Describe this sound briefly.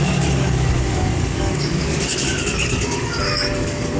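A motor vehicle's engine passing close by.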